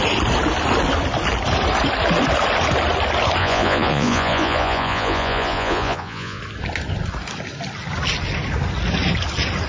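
Floodwater rushing in a swollen creek in flash flood, a steady rush of water noise that drops in level about six seconds in.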